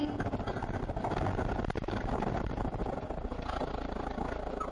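Bus engine and road noise heard from inside a moving city bus, a steady low rumble, with a single knock about two seconds in.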